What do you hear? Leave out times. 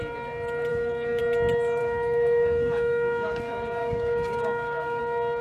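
Sentry 10V tornado siren sounding a steady tone at one pitch during a test, swelling and fading in loudness. A few brief thumps are heard as well.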